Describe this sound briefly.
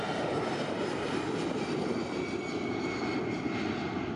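Airbus A320 jet engines running at takeoff power through the takeoff roll and climb-out. A steady, loud rumble is overlaid by high whining tones that slowly fall in pitch as the airliner passes.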